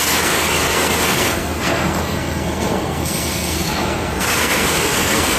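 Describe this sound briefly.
Factory floor ambience: a steady low machinery hum.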